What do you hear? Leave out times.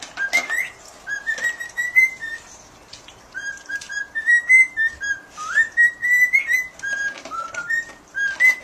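Cockatiel whistling a string of short notes, many sliding upward, with the crunching and clicking of a dog eating dry kibble from a bowl.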